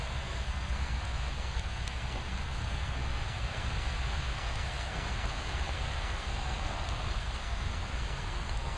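Steady rain falling, an even hiss, with a low rumble underneath.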